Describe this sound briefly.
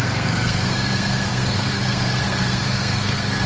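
Tracked 2005 Argo 6x6's engine running steadily as the vehicle drives through deep snow, a loud, even low hum.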